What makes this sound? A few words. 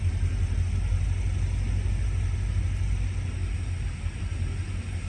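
rumble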